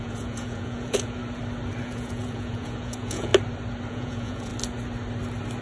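A few sharp clicks and knocks from a cardboard shipping box being worked open with a letter opener, the loudest a little past the middle, over a steady low hum.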